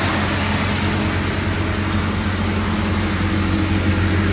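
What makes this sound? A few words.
car engine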